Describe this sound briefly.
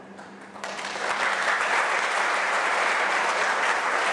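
Audience applauding.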